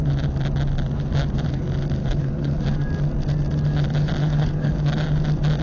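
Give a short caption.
Steady engine drone and road noise of a car driving at road speed, heard from inside the cabin, with a constant low hum.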